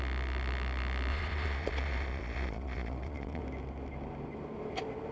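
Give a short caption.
Car interior driving noise heard from behind the windscreen on a wet road: a steady low engine and road rumble with tyre hiss from the wet tarmac.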